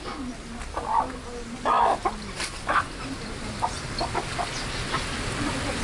heavy mid-day breeze in the large trees... and farm life in motion...
Southern Province, Zambia, 12 July 2016